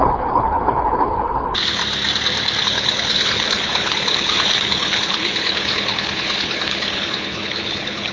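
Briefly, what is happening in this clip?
Small hatchback's engine idling steadily.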